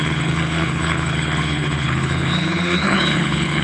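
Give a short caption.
Quadcopter's electric motors and propellers whining, heard through the onboard GoPro, their pitch rising and falling again and again as the throttle changes, over a steady rushing noise.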